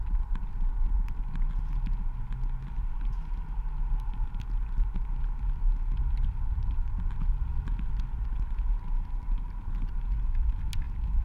Siaudiniai, Lithuania, contact with tiny ice
lost hope for winter...but there were minus 1-2 degrees C last night, so it formed tiny ices on small rivers. contact microphone on the ice.